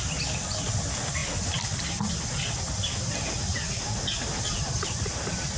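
Outdoor background with a steady low rumble and a steady high hiss, a few faint short chirps, and one sharp click a little over one and a half seconds in.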